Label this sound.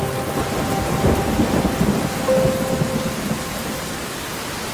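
thunderstorm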